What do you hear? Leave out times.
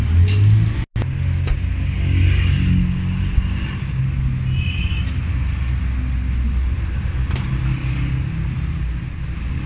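A steady low engine rumble in the background, with scattered light clicks of metal diesel-pump parts being handled.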